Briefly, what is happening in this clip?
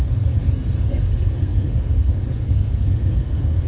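Steady low rumble of a VIA Rail passenger train running along the track, heard from inside the train.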